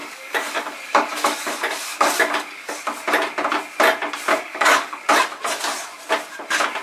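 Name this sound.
spatula stirring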